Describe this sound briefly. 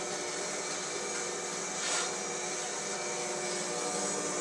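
Homemade belt-driven metal band saw running without cutting: a steady mechanical hum and whirr from the spinning band wheels and blade.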